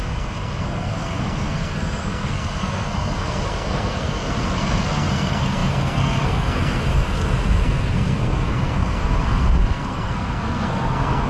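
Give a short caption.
A motor running: a steady low rumble, with a low engine drone that strengthens and fades several times.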